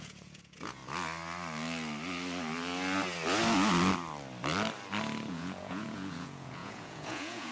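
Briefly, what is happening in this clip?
2012 Kawasaki KX250F single-cylinder four-stroke dirt bike engine revving up and down as it is ridden around a motocross track, pitch rising and falling with throttle and gear changes over the jumps.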